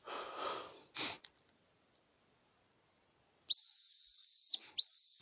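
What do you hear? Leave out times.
Homemade brass-tube hazel grouse decoy whistle blown in the hazel grouse's call pattern: two long, very high whistled notes.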